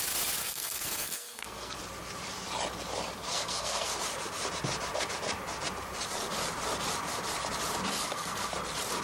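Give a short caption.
Paper towel in a gloved hand wiping along the metal rails of a sliding-door threshold, making many short, irregular rubbing and scraping strokes.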